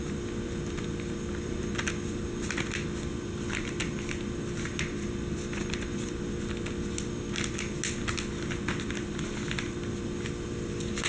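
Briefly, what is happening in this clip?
Fingertips tapping and sliding on newsprint, with soft rustles of the paper.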